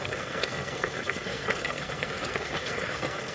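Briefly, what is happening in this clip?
Pot of beetroot borscht simmering on the stove, a steady soft bubbling with many small pops.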